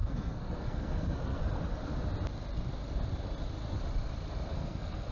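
Honda Hornet 2.0 single-cylinder motorcycle riding along in traffic: a steady low rumble of engine and wind buffeting the microphone.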